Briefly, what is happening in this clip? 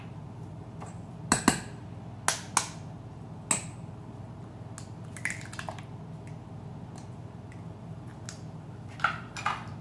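Eggs cracked one after another over a plastic mixing bowl: a scattering of sharp cracks and taps, in small clusters, over a steady low hum.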